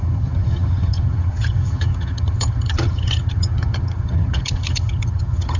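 Scattered light metallic clicks and clinks of a folding hex key set and other small metal tools being handled, over a steady low rumble.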